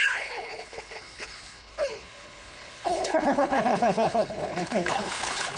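A little girl crying in wavering sobs for a couple of seconds, starting about halfway in, with water splashing around her near the end.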